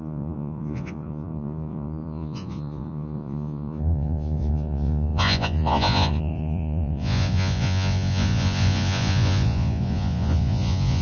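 Eating and dish-handling sounds: a few clinks and scrapes of a spoon and bowls, the loudest cluster about five to five and a half seconds in, over a steady low rumble that gives way to a broad hiss about six and a half seconds in.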